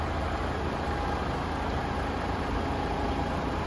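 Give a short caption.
Tractor unit's Paccar 460 hp diesel engine idling steadily: an even low hum with a faint constant whine above it.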